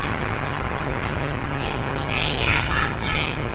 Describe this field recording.
Field recording, soundscape, 8th floor of building. rec. setup: M/S matrix-AKG mics in Zeppelin>Sound Devices mixer. 88200KHz